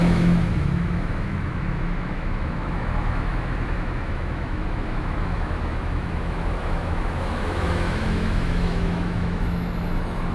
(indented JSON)
{
  "title": "Taoyuan, Taiwan - Traffic noise",
  "date": "2013-09-11 08:05:00",
  "description": "Hours of traffic noise, Sony PCM D50 + Soundman OKM II",
  "latitude": "24.99",
  "longitude": "121.32",
  "altitude": "97",
  "timezone": "Asia/Taipei"
}